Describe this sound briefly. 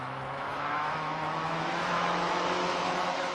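Small four-cylinder Group N race cars of the 1300–1600 cc class climbing a hillclimb course, engines at high revs, the pitch rising and falling again and again as they brake, change gear and accelerate out of the hairpins.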